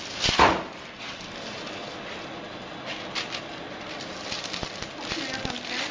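Metal bench scraper working on a steel worktop and baking tray: one short scrape about half a second in, then scattered light taps and clicks as cut cookie dough is lifted and set down.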